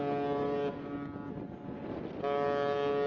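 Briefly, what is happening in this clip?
Ship's horns sounding a series of long blasts.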